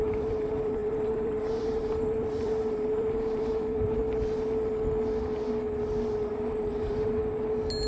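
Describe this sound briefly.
E-bike's electric drive motor whining steadily over wind and tyre noise.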